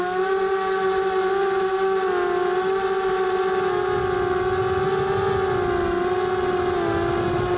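QAV250 racing quadcopter's brushless motors and propellers whining steadily in flight, heard through its onboard camera, the pitch sagging and recovering slightly a couple of times with throttle changes. A rough, rumbling noise lies underneath.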